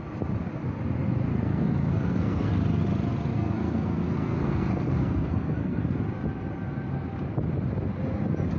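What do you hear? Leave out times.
Steady street-traffic noise with motorcycle engines running nearby, a continuous low rumble.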